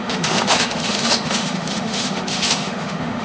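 Reflectix foil-faced bubble insulation panels crinkling and crackling as they are pulled out of the windows and handled, in irregular bursts, over a steady low hum.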